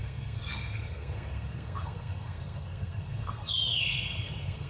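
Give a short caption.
A series of short, high-pitched animal squeaks, each falling quickly in pitch.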